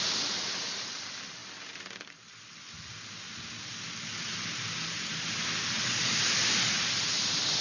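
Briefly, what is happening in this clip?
Ocean drum.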